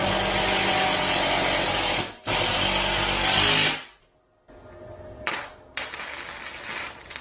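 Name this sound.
welder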